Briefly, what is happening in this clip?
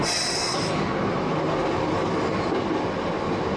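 Shin-Keisei 8000 series electric train running, heard from the driver's cab: steady rolling noise of wheels on rail with clickety-clack over rail joints and a steady whine.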